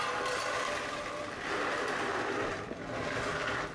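Coarse gravel pouring from a plastic scoop into an empty bonsai pot to lay a drainage layer: a steady rattling hiss of many small stones, which eases briefly near three seconds and then goes on.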